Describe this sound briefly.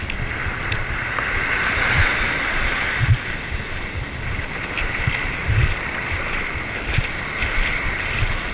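Small waves washing up on a sandy shore and lapping close by, a steady fizzing hiss.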